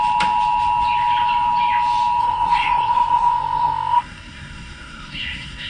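Emergency Alert System attention signal: a steady two-tone beep that cuts off suddenly about three and a half seconds in, the tone that opens a broadcast weather warning, here a flash flood warning. Faint bird chirps behind it.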